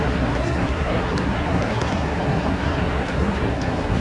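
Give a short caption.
Diesel engine of a passing river tanker barge: a steady low drone over a continuous rushing of water and wind.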